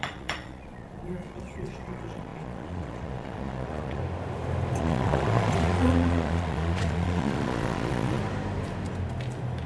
Rua de Santo Espirito, Angra do Heroísmo, Portugal - Reconstruindo a Rua Santo Espírito
Angra do Heroismo is a city whose urban layout was established in the Renaissance at the time of the Discoveries. The layout of the streets is paved as a tradition of urbanization. Here you can hear the sound of the repair of one of the sections of the Rua Santo Espírito. Recorded with Zoom Hn4 Pro.
12 July 2019, 10:00